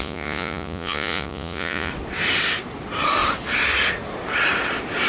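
A thin sheet of ice being pulled out of a shallow, half-frozen stream by hand: a single sharp click about half a second in, then several short splashy rushes of water as the ice is lifted out and handled.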